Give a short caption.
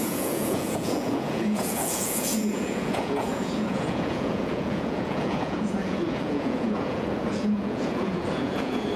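JR West 283 series tilting limited-express electric train running out of the station and round a tight curve, with continuous rolling noise from wheels on rail.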